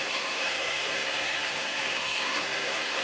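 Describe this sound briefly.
Rowenta Explorer Serie 20 robot vacuum cleaner running: a steady motor whir with a fixed whine.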